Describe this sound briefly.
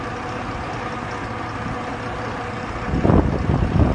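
Truck-mounted drilling rig running with a constant hum as its hydraulics lower the drill mast.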